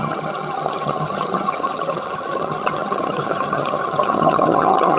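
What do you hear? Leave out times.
Scuba regulator breathing, recorded underwater.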